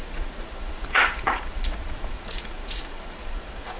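Silver Queen's Beasts bullion coins clinking against one another as they are handled and set down: two sharp clinks about a second in, then a few lighter taps with a brief high metallic ring.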